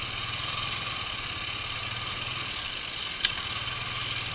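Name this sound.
ATV engine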